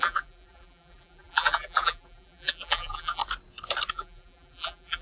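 Keys clicking on a computer keyboard, typed in short irregular bursts with pauses between them.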